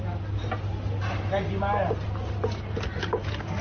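Wooden pestle and metal spoon knocking in a clay mortar as som tam papaya salad is pounded and tossed: irregular sharp knocks, the loudest about three seconds in.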